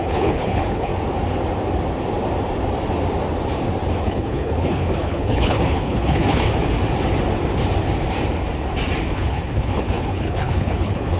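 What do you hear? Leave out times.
Inside an R160B Siemens subway car running between stations: a steady rumble of wheels on rails, with scattered clicks and clunks over rail joints.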